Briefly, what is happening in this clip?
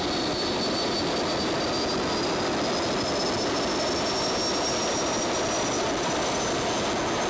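Small RC model jet turbine burning HydroDiesel (80% diesel, 20% water), spooling up through its automatic fuel ramp after start.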